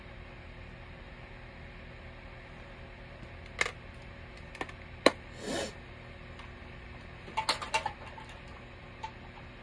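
Makeup containers and tools being handled on a tabletop: a scattering of sharp clicks and clacks about four seconds in, the sharpest a little past five seconds with a brief rustle just after it, and another cluster near eight seconds, over a steady low hum.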